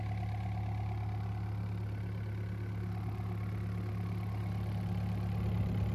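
Yanmar diesel engine of a Doosan DX85R-3 mini excavator idling steadily, heard close up with the engine compartment open. It gets a little louder about five and a half seconds in.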